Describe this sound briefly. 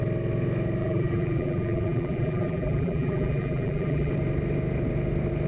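Suzuki M800's V-twin engine running steadily on the move.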